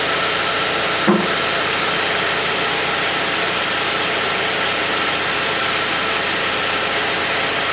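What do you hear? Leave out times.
Toyota Camry XV50's 2.5-litre four-cylinder engine idling steadily, kept running so the automatic transmission's fluid level can be set by topping up until fluid runs out of the level tube.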